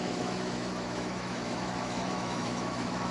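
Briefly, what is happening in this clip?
Hürlimann H-488-T tractor's diesel engine running steadily, driving a Mengele 290 forage harvester through the PTO, with the harvester's machinery whirring along with it.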